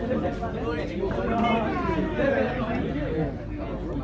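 People talking nearby: several voices chattering, no words clear enough to make out.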